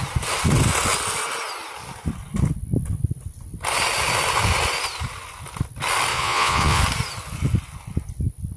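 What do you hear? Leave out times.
Power saw cutting tree branches in six short bursts, its motor whine rising and falling within each cut and dropping away in the pauses between.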